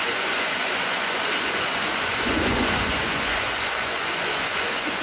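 Steady hiss of rain falling, with a brief low thump about two and a half seconds in.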